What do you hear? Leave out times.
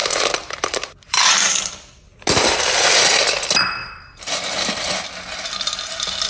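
Oranda, small hard crunchy dough pellets, rattling and clattering against stainless steel as they are scooped up with a metal measuring cup and poured into a steel bowl, in several pours with short pauses between.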